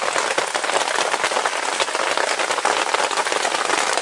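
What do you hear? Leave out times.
Steady rain falling: an even hiss of fine patter.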